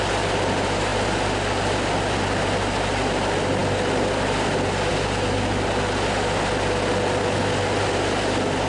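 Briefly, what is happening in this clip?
A boat's engine running steadily under way: a loud, constant drone with a held tone and a low hum. Under it is the steady rush of the churning wake.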